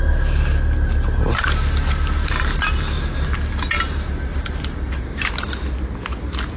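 Crickets trilling steadily at a high pitch, with scattered crunches and clicks of footsteps on rubble and broken tiles, the sharpest about one and a half seconds in.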